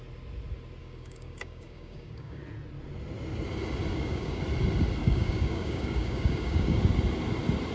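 Jeep Cherokee's replacement HVAC blower motor pushing air through the dash vents. The air rush swells from about two and a half seconds in as the fan is turned up, then runs loud and steady over a low steady hum from the idling engine.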